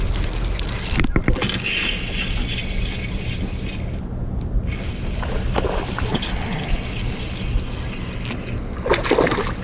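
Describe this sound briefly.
Spinning reel being cranked as a hooked bass is fought.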